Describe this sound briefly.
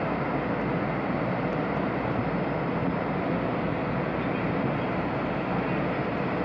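Steady mechanical rumble of ship machinery with a faint steady hum, as a large cruise ship manoeuvres away from its berth, its stern churning the water.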